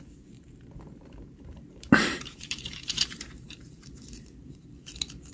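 Plastic parts of a Transformers Legacy Dead End action figure clicking and rattling faintly as hands press them together, trying to seat a part. Sparse small clicks, with one louder handling noise about one and a half seconds in followed by a quick run of clicks.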